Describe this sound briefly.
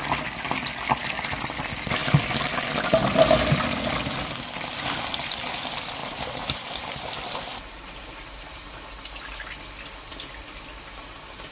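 Oil sizzling in a frying pan as pieces of chicken fry, a steady hiss with a few spatula clicks and scrapes.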